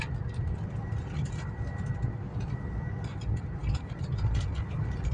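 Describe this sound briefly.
Steady low rumble inside the passenger carriage of a Chinese high-speed bullet train running at about 260 km/h, with a faint steady high tone and scattered light clicks and ticks.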